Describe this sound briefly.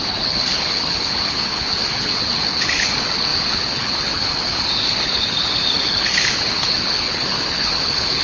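Steady high-pitched drone of rainforest insects, two constant tones held throughout.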